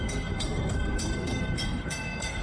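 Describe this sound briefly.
Rumble of a distant approaching train, slowly building in loudness, with a few faint steady high tones throughout.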